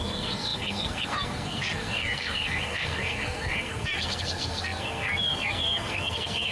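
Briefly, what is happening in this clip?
A Canada goose honking faintly in many short, repeated calls: it is answering a turkey box call.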